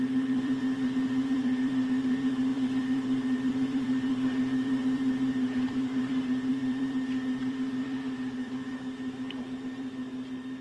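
A steady low hum that fades away toward the end.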